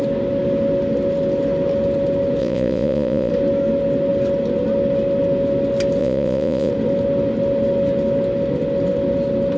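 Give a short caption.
Steady cabin noise inside an Airbus A321neo taxiing in after landing: an even rumble from the idling engines and air conditioning, with a steady hum, and a few faint clicks.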